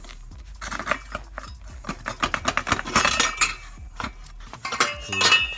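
Cut-apart metal BMX bike frame clinking and rattling against itself and the concrete as it is handled, in three clusters of irregular clinks with a metallic ring near the end.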